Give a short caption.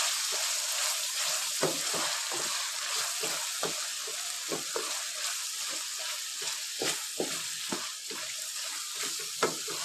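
Meat and tomatoes sizzling as they fry in rendered animal fat in a wok, while a wooden spatula stirs and scrapes against the pan in quick, irregular strokes. The sizzle slowly dies down.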